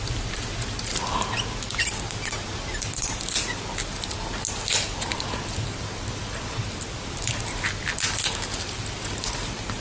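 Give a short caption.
Protective plastic film being picked at and peeled off a stainless steel watch and bracelet by fingers and fingernails: an irregular run of sharp, crinkly clicks and ticks.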